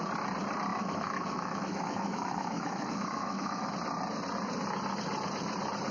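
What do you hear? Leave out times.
Portable drum concrete mixer running steadily, its drive turning the drum while the blades churn a load of sand-cement mortar.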